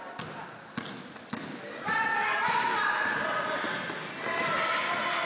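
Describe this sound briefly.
A basketball dribbled, bouncing on a hardwood gym floor.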